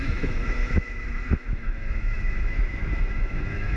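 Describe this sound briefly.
Rotax two-stroke kart engine at racing speed, its pitch rising on the straights and dropping into the corners several times.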